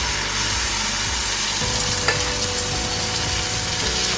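Flour-and-egg batter sizzling steadily on a hot oiled tawa as a ladle spreads it into a thin round wrap, with one light click about halfway through.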